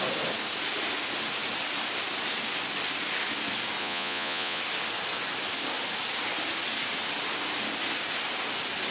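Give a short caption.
Crickets chirping: a steady run of evenly repeated high-pitched pulses over a faint outdoor hiss.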